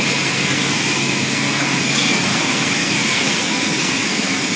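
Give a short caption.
Automatic car wash heard from inside the car.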